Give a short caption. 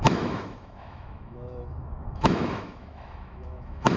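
Three shots from a concealed-carry pistol.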